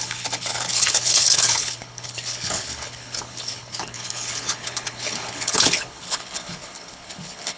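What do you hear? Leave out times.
Irregular rustling and scratching with scattered clicks from handling inside a Chinese water dragon's enclosure, with loose bedding and wood being moved about.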